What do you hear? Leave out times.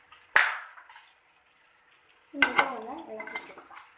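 A spoon stirring in a kadai, scraping and knocking against the pan in irregular clinks, with clusters of louder strokes.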